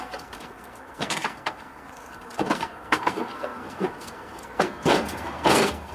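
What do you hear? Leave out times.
Irregular metal clanks and knocks, some in quick clusters, as the cooking section of a gas barbecue is pried and worked loose from its stand.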